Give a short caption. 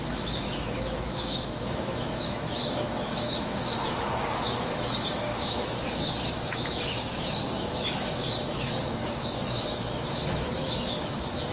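Birds chirping over a steady background hum, many short chirps in quick succession.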